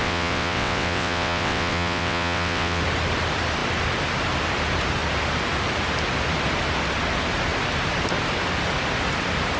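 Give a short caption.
Steady rush of a nearby river, with a few faint crackles from a wood campfire scattered through it.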